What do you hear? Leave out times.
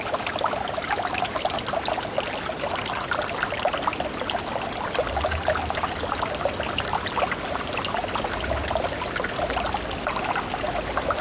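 Gas bubbles rising and breaking at a pond's surface, a steady babble of small gurgles and pops.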